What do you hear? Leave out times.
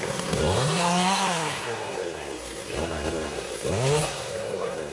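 Stihl two-stroke chainsaw revved up and down again and again, its pitch climbing to full speed, holding briefly.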